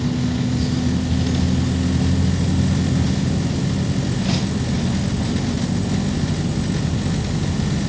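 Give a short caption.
Wright StreetLite Max micro-hybrid single-deck bus under way, heard from inside: steady engine and driveline drone whose tones drift in pitch. A few knocks and rattles come through.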